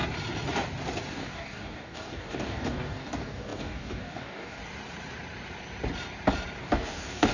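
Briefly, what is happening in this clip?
Rear-loader garbage truck's engine and hydraulics running while its bin lifter raises and tips wheelie bins into the hopper.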